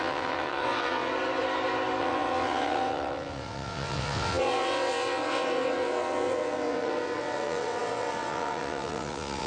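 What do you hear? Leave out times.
Freight locomotive air horns.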